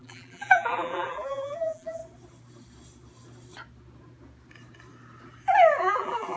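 A schnauzer 'singing': two short whining howls with a wavering pitch, about a second and a half each, the first about half a second in and the second near the end.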